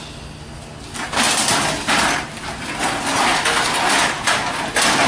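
Empty drink cans and bottles clattering as they are tossed by hand into plastic sorting bins. It starts about a second in and goes on as a rapid, uneven run of sharp clanks and rattles.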